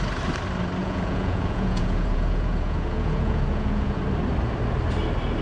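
A diesel truck engine idling with a steady low rumble. Two faint clicks come about one and a half and four and a half seconds in.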